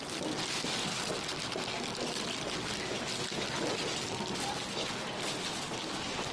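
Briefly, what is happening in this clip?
Food sizzling on a hot pan, a steady crackling hiss, with faint voices behind it.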